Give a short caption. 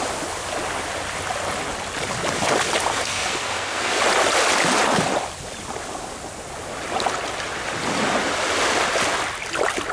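Small waves washing up on a beach.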